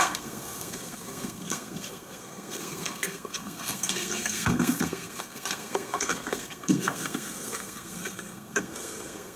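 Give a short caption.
Clicks and knocks from hands handling the plastic base of a Braun JB 3060 stand blender.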